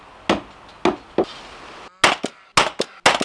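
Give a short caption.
Paslode cordless framing nailer firing.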